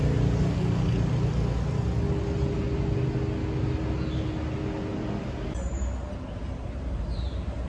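Street traffic noise, led by a large vehicle's engine rumbling nearby and slowly fading away over about six seconds.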